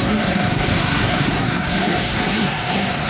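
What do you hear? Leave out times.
High-pressure washer jet hissing steadily as it blasts water onto a car's rear bodywork and bumper.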